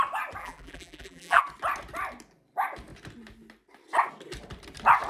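A dog barking in quick runs of two or three barks, five times over.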